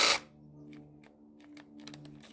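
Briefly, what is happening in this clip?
Cordless mini reciprocating saw cutting into a conifer trunk.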